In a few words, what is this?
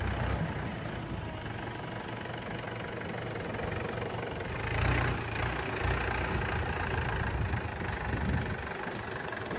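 backhoe loader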